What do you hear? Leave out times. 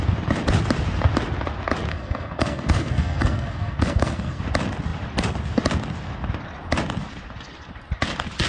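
Fireworks display.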